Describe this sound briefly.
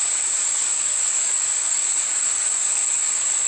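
Steady high-pitched chorus of insects calling without a break, with a few brief clicks.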